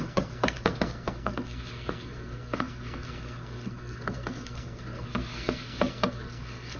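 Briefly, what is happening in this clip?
Hands patting and pressing raw ground-turkey meatloaf mixture into a loaf on an oiled metal baking tray: irregular sharp pats, some in quick runs, over a steady low hum.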